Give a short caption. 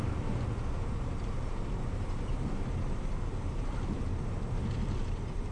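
Diesel box truck driving, heard from inside the cab: a steady low engine and road rumble.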